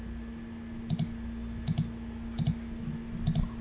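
Computer mouse clicked about four times, roughly a second apart, over a faint steady hum.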